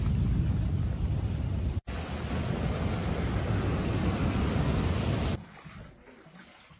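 Heavy rain and floodwater in a street, a loud, dense, steady rush, cutting out for an instant about one and a half seconds in. About five and a half seconds in it drops to the much quieter sloshing of feet wading through shallow floodwater indoors.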